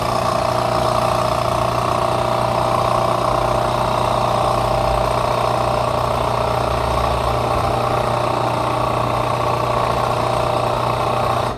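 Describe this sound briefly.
Turmix Nespresso capsule machine's pump buzzing steadily as descaling solution is pushed through.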